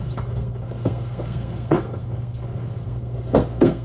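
Latex balloons being handled and pressed together onto a garland: a soft knock about two seconds in, then two sharper knocks close together near the end, the last the loudest.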